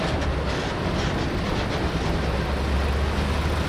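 Engines of WWII military vehicles, a large army truck and Willys jeeps, running in a low steady rumble as they drive slowly past close by.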